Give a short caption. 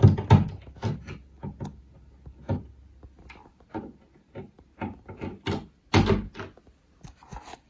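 Scattered light clicks and knocks.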